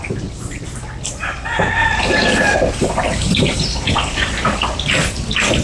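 Water from a hose spray nozzle splashing and dripping into a plastic tub as a dog is rinsed, with a rooster crowing once about one and a half seconds in, for about a second.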